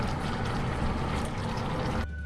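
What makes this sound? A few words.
boiling water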